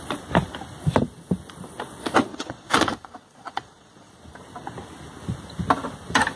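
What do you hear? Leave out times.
Scattered clicks and knocks of the 1997 Toyota Camry's plastic center-dash trim being pried at with a metal pick and handled.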